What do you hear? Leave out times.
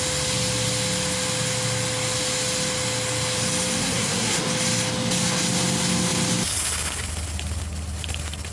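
Steady hiss of rushing air from a small electric blower.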